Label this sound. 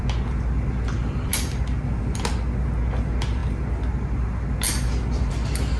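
meat injector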